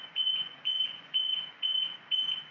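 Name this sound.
alarm buzzer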